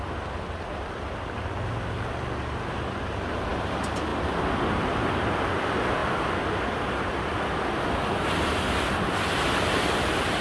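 Brown floodwater rushing and churning down a concrete drain filled to its brim, a steady rush of water that grows a little louder part way through.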